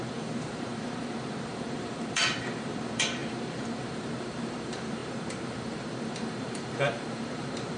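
Two sharp metallic clinks about two and a half and three seconds in, then a few faint ticks, over a steady ventilation hum: tools and hardware handled while a fixed laser is leveled and tightened down on its mount.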